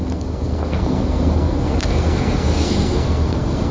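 Steady low outdoor background rumble, with a man drawing on a cigar and softly exhaling the smoke, and a faint click about one and a half seconds in.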